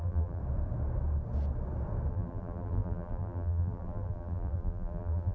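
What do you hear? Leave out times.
Steady low rumble of engine and road noise inside the cab of a Scania coach with a 400 hp engine and 12-speed automated gearbox (Marcopolo New G7 body), cruising through a road tunnel.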